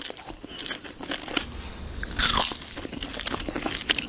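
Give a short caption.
Close-miked crunching and chewing of pani puri, the crisp hollow shells cracking between the teeth in quick irregular clicks.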